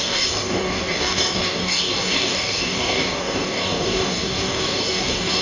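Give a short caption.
Loaded iron-ore wagons rolling past on a curve.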